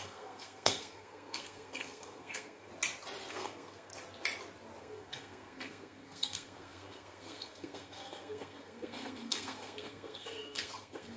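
Close-miked eating: a metal fork clicking and scraping against a plate, with wet mouth sounds as spaghetti is chewed. The sharp clicks come irregularly, over a low steady hum.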